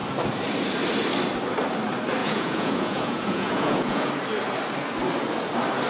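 Steady factory machine noise, a continuous clatter and hiss with scattered clicks and sharper knocks about one and a half and three and a half seconds in.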